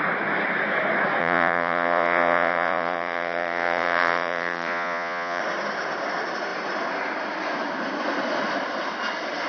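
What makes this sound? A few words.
aircraft engine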